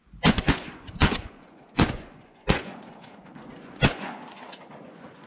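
A volley of shotgun shots fired at ducks: about seven sharp blasts in under four seconds, some in quick pairs, each trailing off briefly.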